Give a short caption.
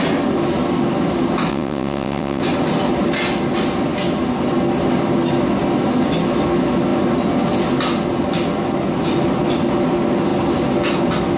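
Metal spatula knocking and scraping against a wok during stir-frying.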